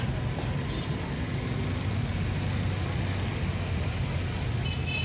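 Steady low rumble of passing road traffic mixed with the sizzle of brain masala steaming on a large flat iron griddle, with one sharp metal spatula tap just after the start and a short high beep near the end.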